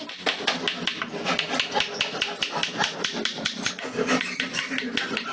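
Rapid, even taps of a claw hammer on the wooden handle of a carving chisel, about seven a second, as the chisel cuts a grooved pattern into a wooden door panel.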